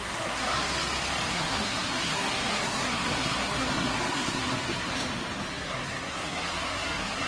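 Expedition camper truck's engine running steadily as it drives off, with an even rush of road noise.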